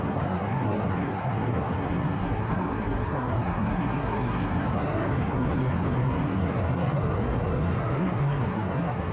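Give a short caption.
Steady street traffic noise: cars passing on a city road with a continuous low rumble.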